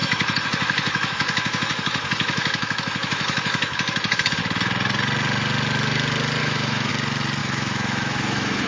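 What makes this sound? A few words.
motorcycle engine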